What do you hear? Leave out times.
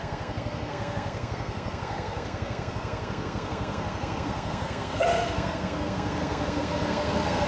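Diesel truck engines working up a steep mountain road.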